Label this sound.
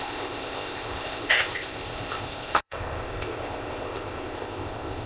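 frying food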